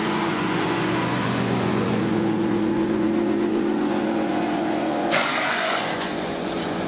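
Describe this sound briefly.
Wood chipper driven by a 35 hp Briggs & Stratton Vanguard V-twin, running steadily at speed.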